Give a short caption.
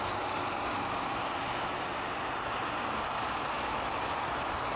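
Diesel railcar engine running under power as the single-car train draws away along the track, a steady mechanical noise whose engine note shifts now and then.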